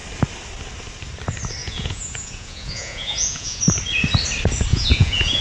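Woodland songbirds chirping and twittering, starting about one and a half seconds in and growing busier, over scattered light crackles of dry leaves and twigs on the forest floor.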